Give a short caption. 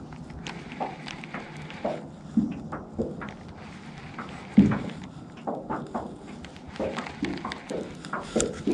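Scattered faint clicks and knocks as a baitcasting rod and reel are handled in a small jon boat.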